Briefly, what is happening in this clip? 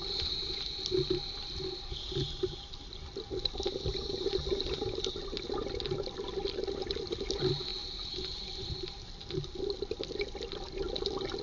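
Underwater sound on a scuba dive, heard through a camera housing: a steady muffled watery hiss.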